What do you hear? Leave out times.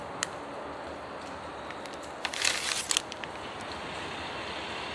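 Steady hum of distant traffic.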